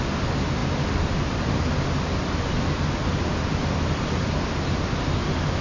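Steady outdoor background hiss with a low rumble underneath, even throughout, with no distinct events.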